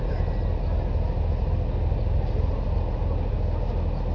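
Diesel engine of a Caterpillar demolition excavator running steadily with a low, even rumble.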